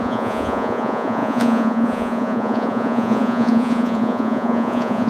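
Iron Man rotary carpet-cleaning machine running with its pad scrubbing carpet: a steady motor hum over a rushing, scrubbing noise that swells and eases slightly as it is worked back and forth. The carpet here has had little cleaning solution, so the pad is binding on it as it is too dry.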